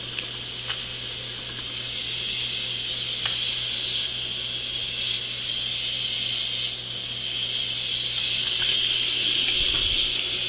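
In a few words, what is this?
compressed air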